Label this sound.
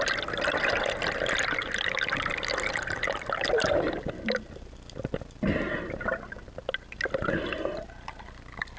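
speargun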